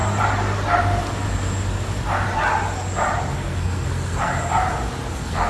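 A dog barking in short barks, singly and in pairs about every second, over a faint steady low hum.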